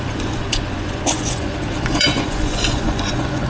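Close-miked eating: chewing a crunchy breadstick and salad, with a fork clicking on the plate and a couple of sharp crunches or clicks, the loudest about a second and a half and two seconds in.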